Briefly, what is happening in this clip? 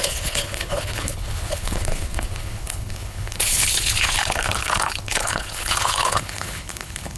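Hot water poured from a small metal pot into a metal mug.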